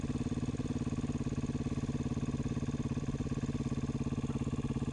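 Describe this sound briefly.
Beta 500 RR dirt bike's single-cylinder four-stroke engine running at a steady, unchanging speed.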